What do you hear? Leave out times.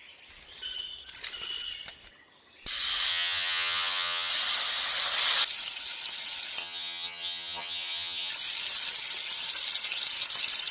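Turmeric-coated fish pieces deep-frying in hot oil in a black wok over a wood fire.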